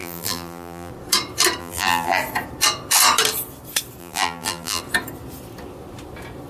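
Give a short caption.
Irregular metal clinks, taps and light scrapes of hand tools and the steel blade guide parts of an old bandsaw being handled and adjusted.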